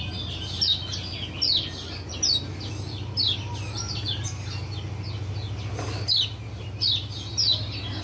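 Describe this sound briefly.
Kecial kuning, a Lombok white-eye, giving sharp high 'ciak' calls over and over.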